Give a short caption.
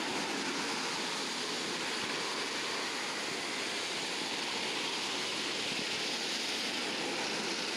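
Four Allison T56 turboprop engines of a Lockheed P-3B Orion running at takeoff power during its takeoff roll, heard from a distance as a steady rushing noise that swells and eases several times.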